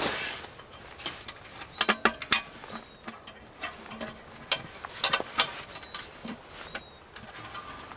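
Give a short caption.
Fury Gravity camp table parts, hard plastic and metal panels, legs and a box, being handled and fitted together.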